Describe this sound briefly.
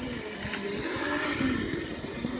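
Electric Crazy Cart drift kart driving on asphalt: its motor whine wavers up and down with speed over the rumble of small wheels rolling and scraping. There are several sharp knocks.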